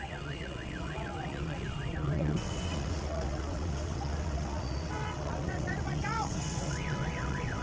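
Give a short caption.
A car alarm cycling through its tones.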